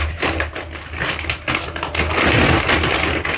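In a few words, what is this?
rustling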